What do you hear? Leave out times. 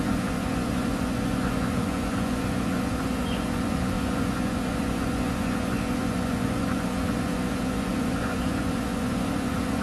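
Steady room tone: a constant low hum with a few fixed tones over even hiss.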